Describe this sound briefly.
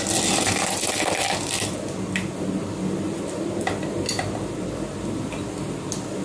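Scattered light clinks, taps and scraping of a steel pot against a steel mesh strainer and bowl as thick flaxseed gel is poured and strained.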